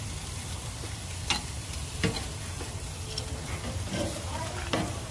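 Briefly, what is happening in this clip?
Meat sizzling on a charcoal grill: a steady hiss with a few sharp pops of fat at irregular intervals.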